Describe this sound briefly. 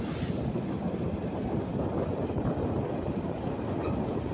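Steady wind rush on the microphone and rolling road rumble from riding along a paved road.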